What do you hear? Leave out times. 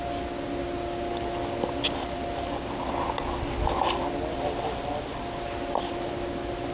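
Close handling noise from a fly rod and line.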